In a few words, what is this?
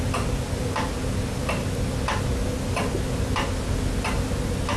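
ticking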